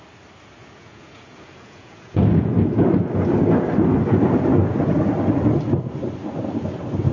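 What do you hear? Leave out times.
Heavy rain falling steadily.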